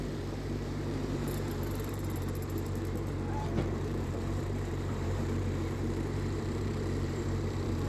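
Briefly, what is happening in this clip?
Tata Hitachi EX70 mini excavator's diesel engine running steadily.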